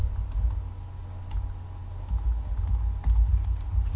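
Computer keyboard being typed on: a string of light key clicks as a word is entered, over a low steady hum.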